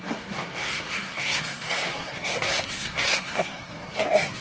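Paper shop towel rubbing around the oil filter housing cap, a run of short wiping strokes about two or three a second.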